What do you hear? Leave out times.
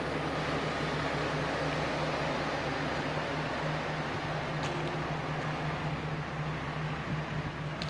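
Ford Super Duty bucket truck's engine idling steadily with an even low hum.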